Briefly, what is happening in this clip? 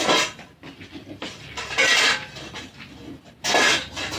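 A block of cheese grated on a small metal hand grater: clusters of quick, sharp scraping strokes with short pauses between them.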